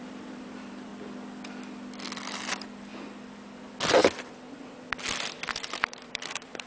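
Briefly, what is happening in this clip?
Clear plastic protective seat covers crinkling and scattered clicks of handling inside a vehicle cab, over a steady low hum.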